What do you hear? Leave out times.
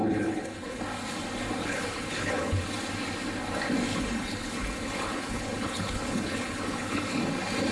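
Steady low rumble of room noise in a large hall.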